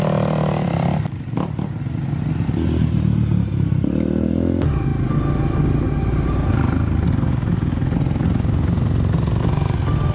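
Dirt bike engines running and revving as the riders pull away, with a couple of sharp knocks about a second in. About halfway through it switches abruptly to a steadier, deeper engine sound, heard from a dirt bike being ridden.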